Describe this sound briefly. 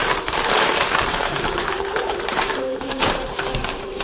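Gift packaging being handled and opened.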